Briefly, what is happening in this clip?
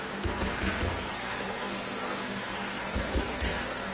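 Gloved punches landing on a hanging heavy bag in quick combinations.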